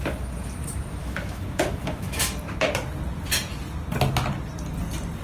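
Irregular light taps, clicks and soft squishes of pizza dough being pressed out by hand on a baking tray, over a low steady hum.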